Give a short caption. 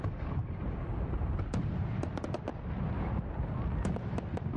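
Aerial fireworks display: a dense, continuous barrage of shell bursts booming one after another, with many sharp bangs scattered throughout.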